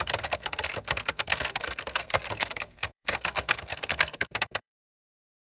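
Typing on a computer keyboard: a fast, continuous run of keystrokes with a short pause about two and a half seconds in, stopping about four and a half seconds in.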